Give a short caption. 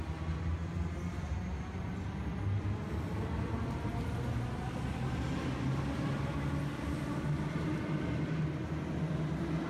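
An MS61 RER A electric multiple unit pulls out of the station and gathers speed past the platform. The train rumbles steadily, with several humming motor tones that climb slowly in pitch as it accelerates.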